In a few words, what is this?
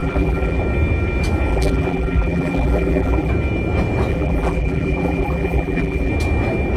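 freight train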